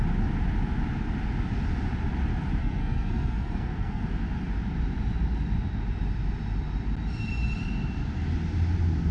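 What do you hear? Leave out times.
City street noise heard while walking: a steady low rumble of traffic mixed with wind on the microphone.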